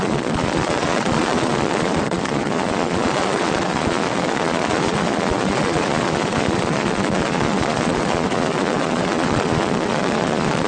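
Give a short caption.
Honda Dio ZX 50 cc two-stroke scooter engine of a road-legal kart running hard at speed, loud and steady, mixed with heavy wind noise on the microphone.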